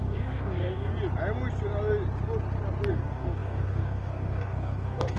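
An off-road 4x4's engine idling steadily as a low, even rumble, with indistinct voices talking over it and a couple of sharp clicks near the end.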